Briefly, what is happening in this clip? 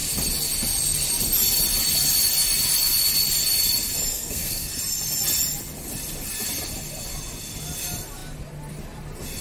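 A passenger train running along the track, heard from aboard.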